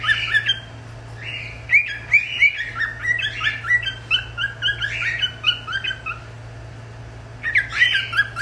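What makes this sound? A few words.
cockatiel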